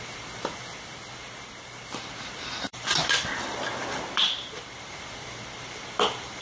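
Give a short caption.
About seven sharp clicks and taps from a paintbrush working a watercolor paint set, scattered and uneven.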